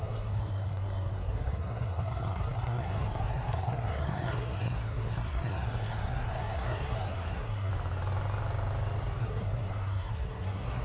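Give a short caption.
Motorcycle and scooter traffic close around, their engines running in a steady low rumble.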